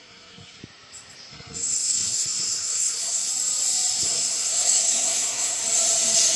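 Sydney Trains A-set (Waratah) electric train arriving at a platform. About two seconds in, its approach gets much louder: rail and wheel noise with a steady electric whine from the traction equipment, growing as the train nears.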